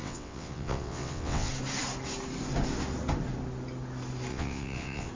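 Soft rubbing, shuffling and a few light knocks of a person shifting position on foam gym mats, over a steady low hum.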